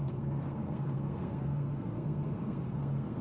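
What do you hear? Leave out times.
Car engine and tyre noise heard inside the cabin while driving: a steady low drone over road rumble.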